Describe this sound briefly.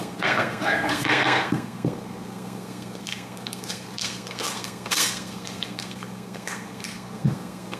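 Cooking sounds: a skillet and utensils knocking and clattering on a glass-top stove.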